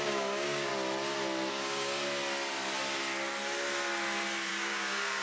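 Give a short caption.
Supercharged two-wheel-drive pulling truck's engine running flat out as it drags the weight sled.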